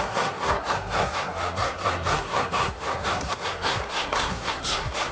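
Fine-toothed hand saw cutting through a thin wooden board in a plastic miter box, in quick, even back-and-forth strokes that stop about a second before the end.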